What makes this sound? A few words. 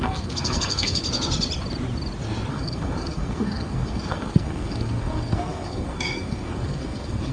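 cricket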